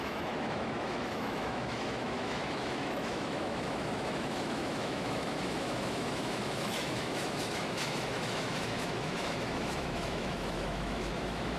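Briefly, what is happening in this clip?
NYC subway work train of R77E electric locomotives with a diesel locomotive at the rear rolling through an underground station: steady, loud rumble with wheels clacking over rail joints.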